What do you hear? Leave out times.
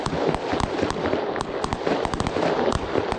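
Weco Smasher firework battery firing.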